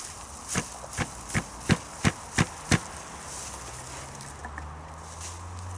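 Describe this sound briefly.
Secateurs snipping through plant stems.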